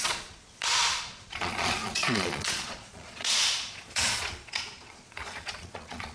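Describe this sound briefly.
Hasbro Rescue Bots Heatwave plastic toy being folded by hand from robot into truck: a long run of irregular clicks, snaps and knocks as its plastic joints and panels are moved and pressed into place.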